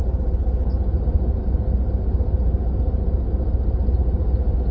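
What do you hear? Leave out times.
Steady low rumble inside a car's cabin while the car sits stopped with its engine idling.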